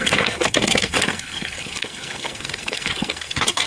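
A socket ratchet clicking in quick runs as it loosens the 12 mm nuts on the intercooler pipe, with a lull in the middle and a few more clicks near the end.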